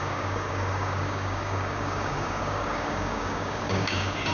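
Steady low hum and rush of a stock pot boiling over a gas burner, with a few sharp clinks of kitchen utensils about four seconds in.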